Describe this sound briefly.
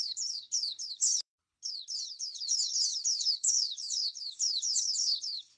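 A crowded flock of white-eyes (pleci) chorusing together in dense, high-pitched twittering.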